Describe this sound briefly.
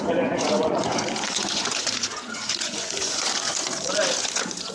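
Plastic packaging of hanging phone cases crinkling and rustling as they are handled, in irregular crackles, with voices talking in the background.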